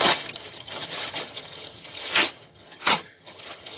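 Clear plastic packaging bag crinkling as it is handled and pulled open, with three short, sharp, louder crackles: one right at the start, one about two and a half seconds in, and one about three seconds in.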